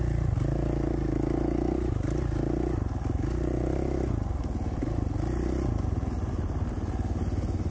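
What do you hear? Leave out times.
KTM 450 XC-F four-stroke single-cylinder dirt bike engine running under light, constantly changing throttle on tight trail, heard from the rider's helmet.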